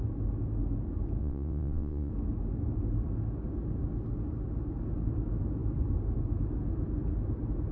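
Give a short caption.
A car driving along a city street: a steady low rumble of road and engine noise with a faint steady hum.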